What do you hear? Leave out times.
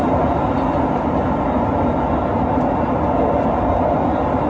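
Steady cabin noise of an Airbus A320-family jet airliner in cruise: the constant low rush of the engines and the airflow, heard from a seat over the wing.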